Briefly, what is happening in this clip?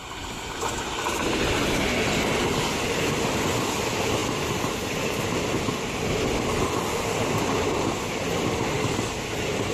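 Electric-hauled passenger express train passing at speed close by: a continuous rumble with rapid clattering of wheels over the rails.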